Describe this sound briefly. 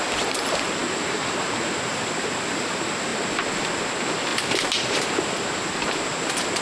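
Steady rush of flowing water, with a few brief knocks scattered through it and a thin, high steady tone above.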